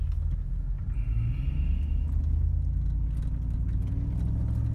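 Vehicle exhaust heard from inside the cab while driving slowly: a steady low rumble that rises a little about a second in. The exhaust is straight-through with no resonators and has a second X-pipe added to tone down its popping.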